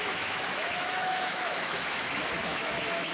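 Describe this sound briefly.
Audience applauding steadily, with a few voices calling out above the clapping.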